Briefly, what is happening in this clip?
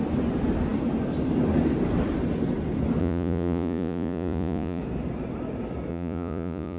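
Seoul Subway Line 4 train with GEC Alsthom GTO-VVVF traction gear, heard from inside the car while running through a tunnel: a steady rumble of wheels on rail.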